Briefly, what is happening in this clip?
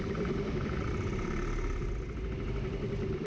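Motorcycle engine running steadily at low speed in slow traffic, heard close up from the rider's seat.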